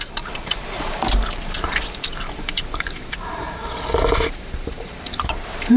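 A spoon clicking and scraping against stainless steel dishes, with eating sounds from a person taking spoonfuls of hot food. Near the end comes a short rising hummed 'mm' of enjoyment.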